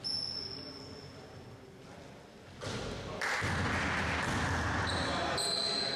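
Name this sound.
basketball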